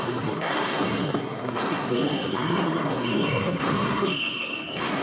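Badminton doubles rally: rackets strike the shuttlecock about once a second, five times. Short high squeaks of court shoes on the floor come between the shots.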